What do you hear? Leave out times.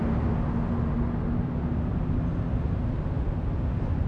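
Heavy city road traffic: vehicle engines running close by.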